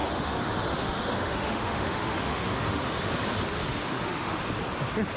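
Steady rush of river water pouring over a rock ledge into a whitewater riffle, with wind buffeting the microphone.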